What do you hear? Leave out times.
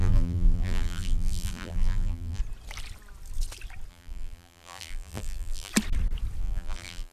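Canoe being paddled.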